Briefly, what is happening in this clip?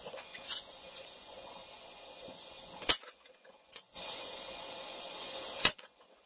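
Flat steel bar pieces and a steel rule handled on a steel table, giving scattered sharp metallic clicks and clinks.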